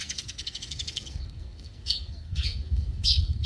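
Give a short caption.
Eurasian tree sparrows giving short, scattered chirps while feeding on the ground.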